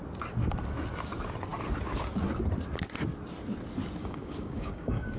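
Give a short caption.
Golden retriever puppies play-fighting.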